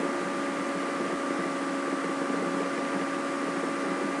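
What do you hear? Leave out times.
A steady electrical hum over a hiss, made of a few fixed tones that do not change.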